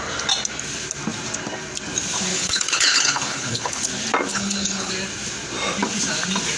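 Chopsticks clicking against bowls and dishes clinking while someone eats, with a cluster of sharp clinks about two and a half seconds in.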